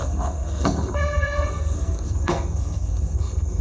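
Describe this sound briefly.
Sharp clicks of buttons being pressed on a small handheld infrared remote.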